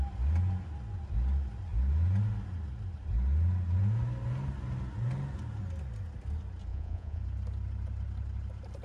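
BMW X5 E53's 3.0-litre inline-six turbodiesel revved in a series of quick blips, each a rising pitch, then settling to a steady idle about six and a half seconds in.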